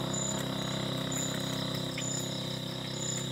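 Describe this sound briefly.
Insects chirping at dusk.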